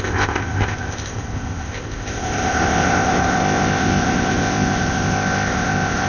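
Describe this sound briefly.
Kubota L3901 tractor's three-cylinder diesel engine running steadily while its BH77 backhoe drags a ripper shank through soil and tree roots. A steady high whine sits over the engine note.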